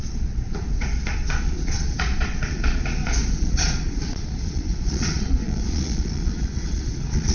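Busy commercial kitchen: a steady low rumble under frequent short clinks and clatters of plates, pans and utensils, thickest in the first few seconds.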